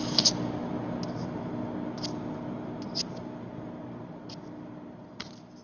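A few faint, isolated clicks over a low steady hum, fading out toward the end.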